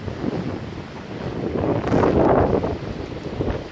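Strong wind buffeting the microphone in gusts, swelling to its loudest about halfway through and then easing.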